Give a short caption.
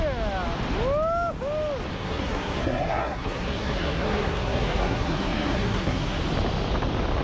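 Loud, steady wind rushing over the camera microphone under an open parachute canopy.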